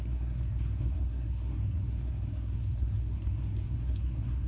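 Steady low rumble heard inside a passenger diesel multiple unit running at speed: engine and wheels on the rails, with a faint steady hum above it.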